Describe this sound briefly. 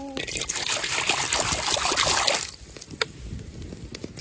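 Water poured into a metal wok, splashing and trickling onto the pan's surface in two pours.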